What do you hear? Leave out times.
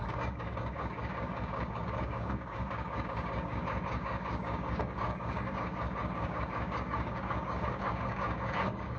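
GM 6.5-litre V8 diesel idling just after a cold start.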